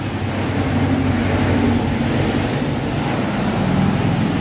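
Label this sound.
vehicle engine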